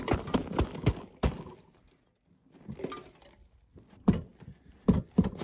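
Gloved hand swiping and brushing crusted snow off a tractor's vinyl seat: a quick run of crunchy swipes, about four a second, a short pause in the middle, then more swipes near the end.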